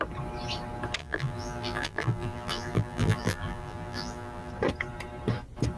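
Computer mouse clicking at uneven intervals, several as quick double clicks, over a steady electrical hum. A few faint high chirps come through between the clicks.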